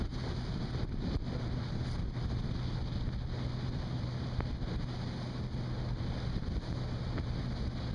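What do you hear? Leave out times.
Honda 130 hp four-stroke outboard motor running at a steady cruising speed with the boat under way. Wind buffets the microphone, and water rushes past the hull.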